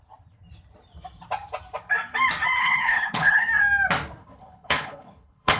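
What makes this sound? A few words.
rooster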